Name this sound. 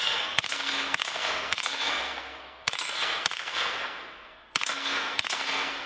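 rifle gunfire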